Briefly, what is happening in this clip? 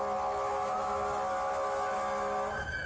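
Fire truck siren wailing, heard from inside the cab.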